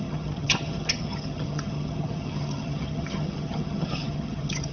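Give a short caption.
A person chewing a mouthful of Whopper burger close to the microphone, with scattered short wet mouth clicks and smacks. A low steady hum runs underneath.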